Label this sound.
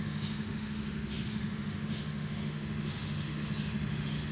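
bird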